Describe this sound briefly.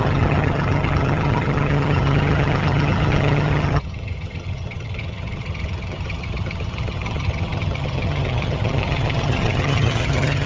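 Massey Ferguson 35 diesel tractor engine running steadily as the tractor drives through snow.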